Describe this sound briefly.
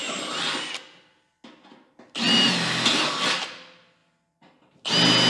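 Cordless drill with a 5/16 bit boring three holes, one after another, through the sheet-metal wall of a Rec Teq Bullseye grill bowl, opening up small pilot holes. The first burst runs longest.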